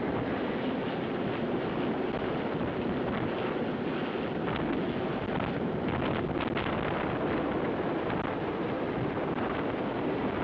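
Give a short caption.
Royal Navy Sea King search-and-rescue helicopter hovering low overhead during a winch lift: loud, steady rotor and turbine noise, with the rotor downwash buffeting the microphone.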